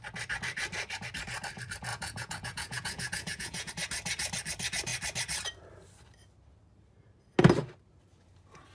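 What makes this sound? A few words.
abrasive stone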